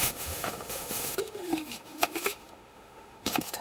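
Cups and ice clinking and clattering as highball drinks are being prepared: a rustle at the start, then scattered sharp clinks, some ringing briefly, with a quick cluster near the end.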